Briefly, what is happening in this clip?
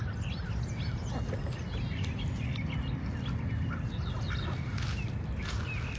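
Ducks calling: many short, scattered calls over a steady low rumble.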